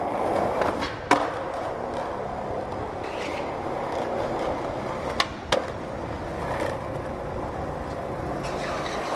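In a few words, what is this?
skateboard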